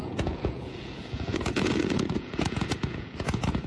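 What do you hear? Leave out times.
Aerial firework shells bursting.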